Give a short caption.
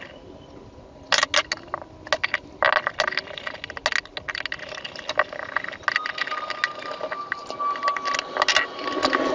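Small metal parts and hand tools clicking and clinking against the metal housing of a Bosch warm-up regulator as it is worked on by hand.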